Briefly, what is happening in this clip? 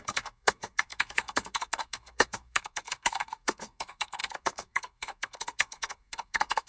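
Typing on a computer keyboard.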